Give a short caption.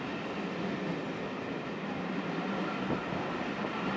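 Pullman coaches of the Orient Express rolling past at close range: a steady, continuous noise of wheels on rail.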